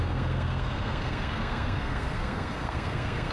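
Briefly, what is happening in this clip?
Steady wash of rain and traffic noise on a wet city street, with wind rumbling on the microphone.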